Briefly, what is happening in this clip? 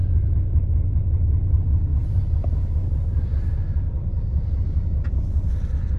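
Scania S450's 13-litre straight-six diesel idling steadily in neutral, a low, even rumble heard from inside the cab, with a few light clicks.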